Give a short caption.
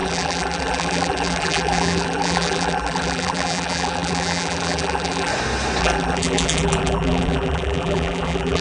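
Screwdriver and small metal parts clicking and clinking against DIN-rail circuit breakers and a perforated steel mounting plate as crimped wires are fitted and terminal screws tightened, over a steady room hum.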